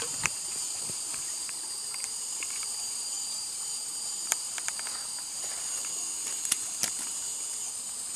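Steady high-pitched drone of jungle insects, with a few sharp clicks and taps as the landed catfish flips on the pebbles of the stream bank.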